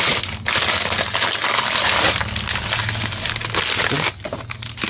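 Plastic wrapping crinkling and rustling as it is handled and pulled out of a cardboard box, with a few louder crackles; it dies down in the last second.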